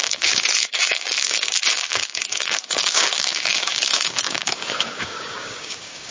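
Foil wrapper of a 2014/15 Upper Deck MVP hockey card pack crinkling and tearing as it is ripped open by hand. A dense crackle runs for about five seconds, then thins out and goes quieter.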